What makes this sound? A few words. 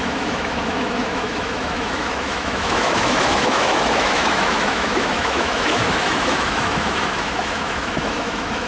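ocean waves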